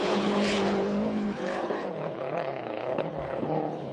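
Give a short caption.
Lancia Delta HF Integrale rally car's turbocharged four-cylinder engine revving hard on a stage.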